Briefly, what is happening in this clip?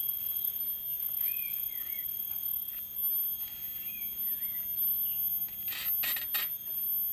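Webbing strap being pulled and tied around a tree trunk to hang an aluminium folding table.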